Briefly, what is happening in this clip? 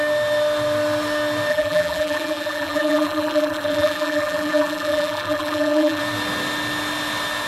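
Twin-spindle machine tool running through a cut.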